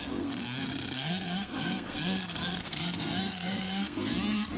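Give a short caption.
KTM dirt bike engine revving up and down through repeated throttle changes on a rough trail.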